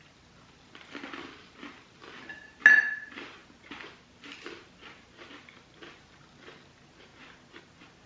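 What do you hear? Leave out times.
Chocolate sandwich cookies being bitten and chewed: a run of short, crisp crunches.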